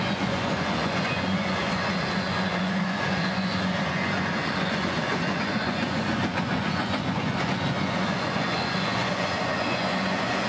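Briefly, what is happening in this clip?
Empty double-stack well cars of a freight train rolling past at steady speed: the continuous running noise of steel wheels on rail.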